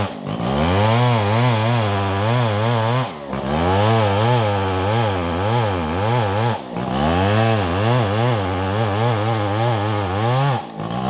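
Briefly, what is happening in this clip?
Stihl 070 two-stroke chainsaw cutting under load through a coconut log, its engine note wavering up and down as the chain bites.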